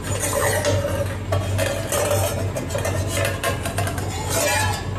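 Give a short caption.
Long metal spatula clanking and scraping against a black iron kadai and an upturned steel bowl while a curry is stirred. Sharp metal clinks come at irregular intervals over a low steady hum.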